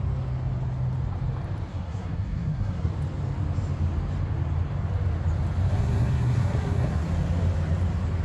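Wind buffeting the microphone, a loud, steady low rumble, with road traffic beneath it.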